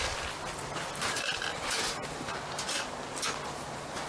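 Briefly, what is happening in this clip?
Wire cage live traps rattling and clinking as they are carried and set down on the ground.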